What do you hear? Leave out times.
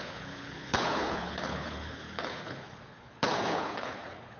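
Aerial firework shells bursting overhead: about a dozen sharp bangs at irregular intervals, each trailing off in a long echoing rumble.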